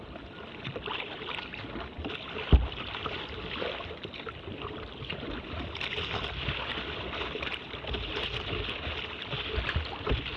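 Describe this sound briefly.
Choppy sea water splashing and sloshing against the hull of a sea kayak under way, an uneven rushing wash.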